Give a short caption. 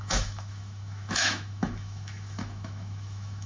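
Scattered clicks and knocks of small hard parts being handled: a screwdriver, small screws and the plastic and metal pieces of a laptop's lid and screen brackets.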